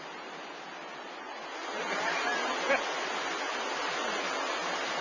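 Steady rush of flowing water in an active sewer channel, growing louder about two seconds in.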